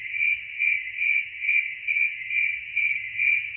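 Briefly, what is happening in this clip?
Cricket-like insect chirping.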